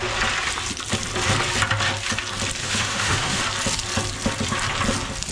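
Rubble and broken stone pouring out of a tipped cement mixer drum onto the ground: a continuous gravelly rush full of small clicks and rattles, over a steady low hum.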